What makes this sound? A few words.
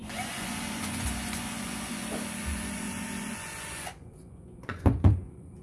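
drill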